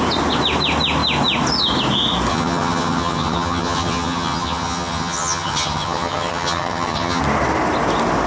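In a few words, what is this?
bird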